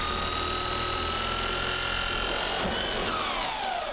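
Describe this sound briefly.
Electric drill driving a washered roofing screw into corrugated metal roofing sheet. A few knocks come first.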